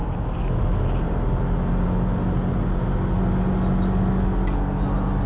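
Car engine droning at a steady pitch, heard from inside the cabin at highway speed, with road noise underneath.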